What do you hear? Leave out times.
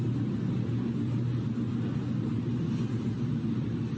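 Passenger elevator car rising up a deep shaft: a loud, steady low rumble with a hum in it from the moving cab.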